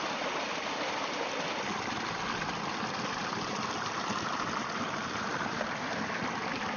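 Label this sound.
running water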